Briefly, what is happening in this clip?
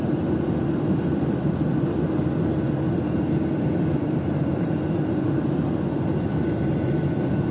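Steady jet airliner cabin noise during the climb after takeoff: engine and airflow noise heard inside the cabin at a window seat, even and unbroken, with a faint steady whine above it.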